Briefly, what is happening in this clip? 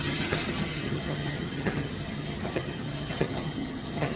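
Small GWR tank steam locomotive No. 1340 and its coach rolling slowly past, with a loud steady hiss of steam and the wheels clicking at irregular intervals over the rail joints.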